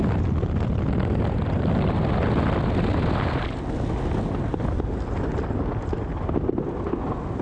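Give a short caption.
Many fireworks going off at once, a dense rumble and crackle of bangs, with wind on the microphone.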